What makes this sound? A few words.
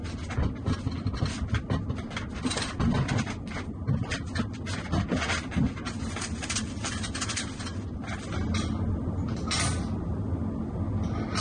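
tripod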